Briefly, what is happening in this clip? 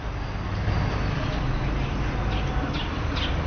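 Low steady background rumble.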